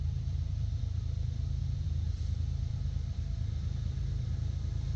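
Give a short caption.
Freight train led by two CSX diesel locomotives approaching and passing.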